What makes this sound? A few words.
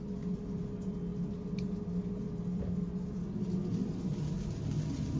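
frying patties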